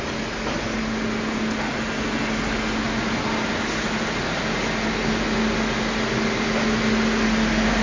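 WAP-7 electric locomotive standing at the platform with its cooling blowers and transformer running: a steady hum with a held mid-pitched tone, its low rumble growing stronger near the end.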